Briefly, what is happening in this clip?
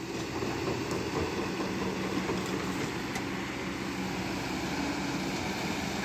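Kobelco SK220XD LC crawler excavator's diesel engine running steadily.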